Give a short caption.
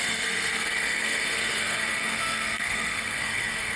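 Wind rushing over an action camera's microphone while riding a road bike at speed, with a steady hum underneath.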